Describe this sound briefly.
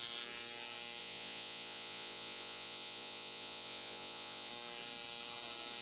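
Tattoo machine buzzing steadily as its needle draws dark lines into the skin.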